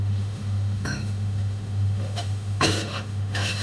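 Steel spatula stirring and scraping wet tomato masala around a kadai, with the masala sizzling in the pan. There are a few metallic scrapes with a slight ring, loudest about two and a half seconds in, over a steady low hum.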